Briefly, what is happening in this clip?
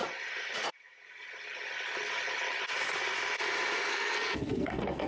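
Tea-making sounds: a few knocks and rustles of handling.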